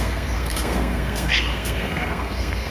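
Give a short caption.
Birds chirping and calling in short scattered notes over a low steady hum, with faint distant voices.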